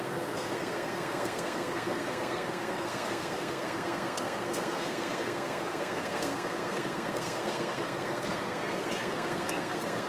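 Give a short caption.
General Electric diesel-electric locomotive engines running steadily during shunting, a constant low hum with a few faint light clicks.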